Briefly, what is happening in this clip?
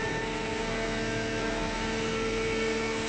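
Hydraulic baler's electric motor and pump running, a steady machine hum with several held tones and a faint whine.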